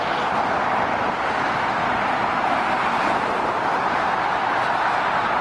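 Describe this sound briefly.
Dual-carriageway motorway traffic: a continuous rush of tyre and engine noise from lorries and cars driving past.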